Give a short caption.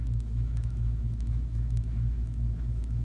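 Steady low rumbling hum with a few faint light clicks.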